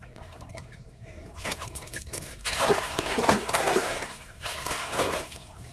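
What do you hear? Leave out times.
Muddy water rushing and splashing through a hole in an earth bank, swelling in surges that come and go.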